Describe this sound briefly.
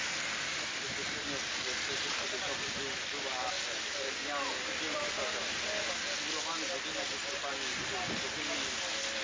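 Steady hiss of a fire hose's water spray hitting smouldering wreckage, with sizzling from the wet embers, while voices talk in the background.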